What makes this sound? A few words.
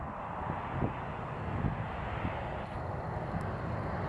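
airliner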